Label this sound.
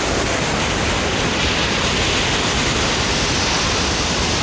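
ocean waves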